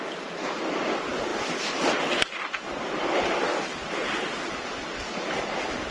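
Wind rushing through pines and brush, rising and falling in surf-like swells, with a sharp click about two seconds in.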